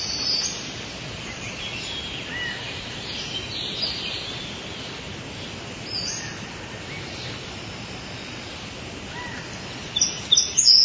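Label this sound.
animal calls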